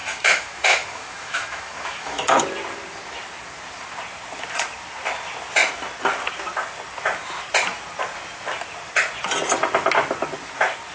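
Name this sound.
soldering work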